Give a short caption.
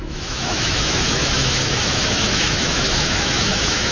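Waterfall: a steady rush of falling water that starts abruptly just after the opening.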